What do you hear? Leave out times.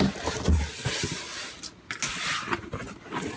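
A taped cardboard shipping box being opened by hand: packing tape ripping in several long pulls, with cardboard flaps scraping and knocking in between.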